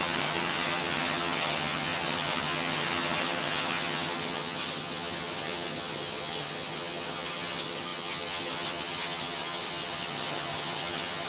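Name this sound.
rain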